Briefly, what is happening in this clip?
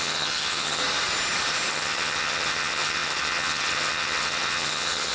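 Electric angle grinder running steadily with its disc grinding along the steel blade of a kukri: a continuous hissing rasp under a high motor whine that wavers a little in pitch.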